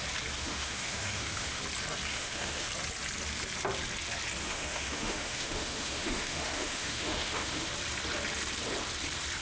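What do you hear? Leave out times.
Strips of Hungarian smoked bacon frying on a griddle.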